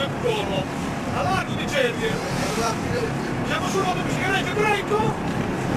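Indistinct talking over the steady low running of a boat's engine.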